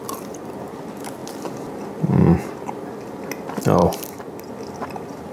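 A person chewing a bite of Slim Jim meat stick, faintly, with a short hum about halfway through and a spoken "oh" near three and a half seconds in.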